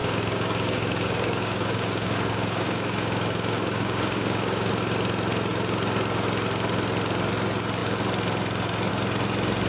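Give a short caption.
KD500 WG mini rice mill running steadily under load, driven by its small engine: a constant engine drone under a steady hiss as rice passes through the machine.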